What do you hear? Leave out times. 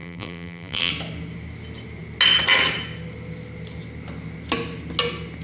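Metal spoon clinking against a stainless steel mixing bowl as chopped vegetables are stirred into a runny batter: about half a dozen sharp, ringing clinks at uneven intervals, with a few lighter taps between them.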